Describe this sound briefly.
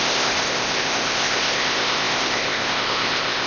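Steady, unbroken rushing of falling water from the Partschins waterfall, an alpine waterfall about 97 m high, and its mountain stream.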